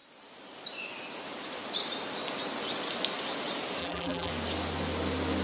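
Forest ambience fading in: a steady rushing background with birds chirping and twittering. A low steady hum comes in about three and a half seconds in.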